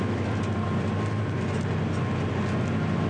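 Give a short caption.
Volvo Penta D6 380 six-cylinder diesel sterndrive running steadily at planing speed, a low even drone with water rushing past the hull.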